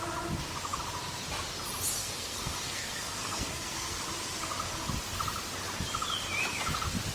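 Outdoor rural background with faint, rapidly repeated insect-like chirps and a few short bird chirps; a low steady hum fades out about half a second in.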